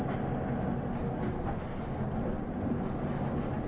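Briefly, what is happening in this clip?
Onboard running sound of a Nissan Diesel Space Runner RA manual-transmission city bus: its diesel engine drones steadily over road noise, with a couple of brief clicks.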